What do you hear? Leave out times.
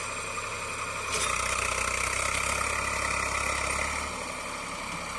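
Eicher 380 tractor's diesel engine running steadily while pulling a cultivator through muddy field soil.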